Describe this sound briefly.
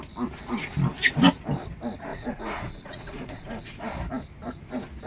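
A sow grunting in short repeated grunts, with a few sharper squeals.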